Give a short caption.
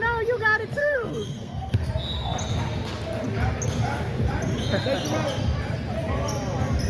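Basketball game in a large gym: a ball dribbling on the hardwood court over the steady chatter of players and spectators.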